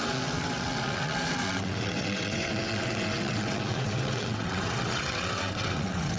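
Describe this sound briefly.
Several demolition-derby pickup trucks' engines revving hard together, their pitch repeatedly rising and falling as they accelerate and back off, with a few sharp bangs from trucks hitting one another.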